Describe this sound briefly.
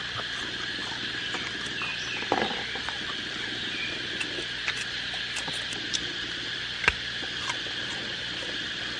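A steady chorus of forest insects, with scattered sharp clicks and snaps as a curved blade cuts into and opens the skin of a red wild fruit.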